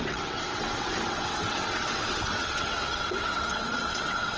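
Cooking oil poured in a thin stream from a plastic jug into an aluminium pot: a faint, steady trickle, over a faint steady hum.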